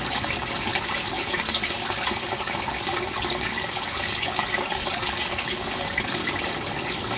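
Steady rush and splash of water in an outdoor footer-drain sump basin.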